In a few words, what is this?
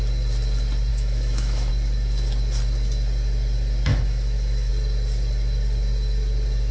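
electric hum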